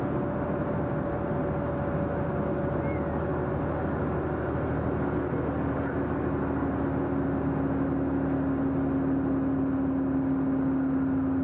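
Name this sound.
truck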